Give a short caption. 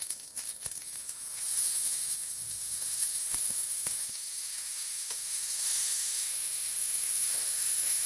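Marinated tilapia pieces sizzling in hot oil on a flat tawa along with curry leaves.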